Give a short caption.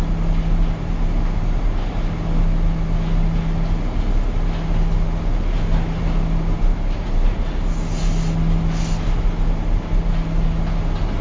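Steady low vehicle rumble.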